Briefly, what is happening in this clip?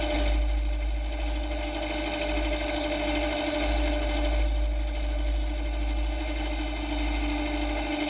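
John Deere tractor engine running at a steady speed while the tractor pushes snow with a blade, with an even hum and a low rumble throughout.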